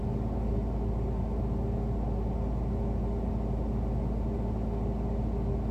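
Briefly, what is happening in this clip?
A large vehicle engine running steadily at idle, a constant low hum with a few steady tones, heard from inside a vehicle cab.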